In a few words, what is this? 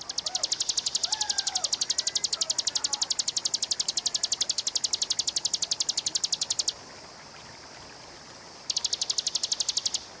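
bird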